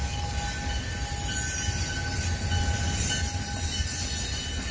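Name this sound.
freight train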